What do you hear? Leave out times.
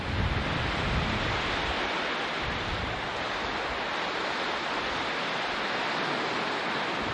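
Steady wash of waves breaking on the shore.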